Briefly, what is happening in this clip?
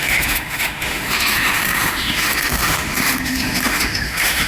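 Soft footsteps and rustling with a few light knocks, over a faint outdoor background.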